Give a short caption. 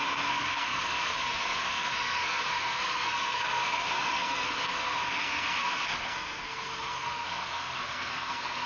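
Large vertical sawmill band saw running with a steady high whine as slabs of red durian wood are fed through the blade.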